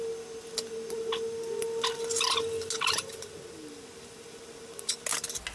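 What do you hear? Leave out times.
Small metal clicks and scrapes of a soldering iron tip and a screwdriver against a circuit board as a RAM chip is heated and pried loose.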